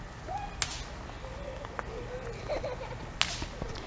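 Two brief swishes about two and a half seconds apart, over a faint, quiet outdoor background.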